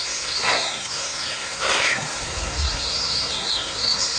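A bird singing in mountain forest: a run of high, wavering warbled phrases, most continuous in the second half, with two brief soft rustling noises about a second apart early on.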